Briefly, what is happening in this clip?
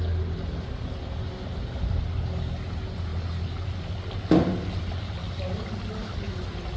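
Water trickling and running steadily, over a low hum.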